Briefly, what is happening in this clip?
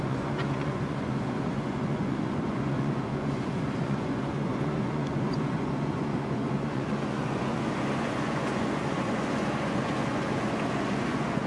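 Steady road and engine noise of a car driving slowly, heard from inside the cabin.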